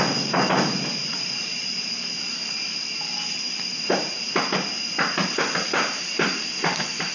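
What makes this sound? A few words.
tapping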